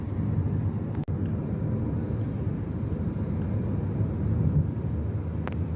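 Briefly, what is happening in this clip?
Steady low rumble of tyre, engine and wind noise heard inside a vehicle cabin cruising at highway speed.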